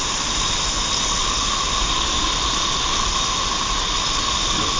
ACC being thrown in water: This is a multi-purpose sound. Created by throwing an ACC tablet into water, clear bubbles can be heard. A strong fizzing sound is very prominent. It sounds like champagne being poured if you would listen to it closely, or a fizzy drink, even champagne. The bubbly sound of this effect gives it it's character. Recorded with the Zoom H6, Rode NTG.
OWI, fizzy, drinks, potion, chemical, carbonated, fizz, bubbles, bubbling, champagne